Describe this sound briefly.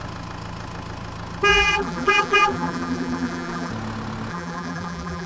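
Truck engine running steadily.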